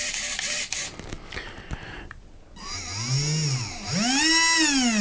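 Small electric RC car motor spinning up and back down twice on the throttle, each time a whine rising then falling in pitch, the second run longer and higher. This is a throttle test of the motor through a freshly bound receiver and ESC. A short buzzing noise comes first, about a second long.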